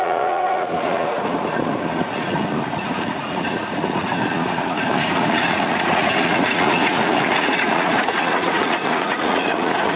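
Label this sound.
steam locomotive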